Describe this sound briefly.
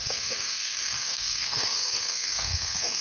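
Campfire with a cast-iron skillet of food cooking on it: a steady high hiss with a few scattered crackles and pops.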